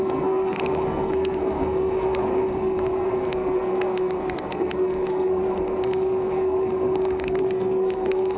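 Yurikamome rubber-tyred automated guideway train running at speed, heard from inside the front car: a steady rumble of tyres on the guideway with a constant hum at one pitch and frequent sharp clicks and ticks.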